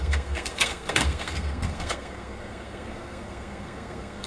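Handling noise of small plastic figure parts: a run of light clicks and dull knocks over the first two seconds, then a quiet stretch and a couple more clicks near the end.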